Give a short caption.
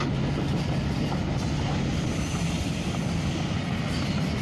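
Kobelco SK210 crawler excavator travelling on its steel tracks: steady diesel engine hum with track links clanking and squeaking as it rolls along.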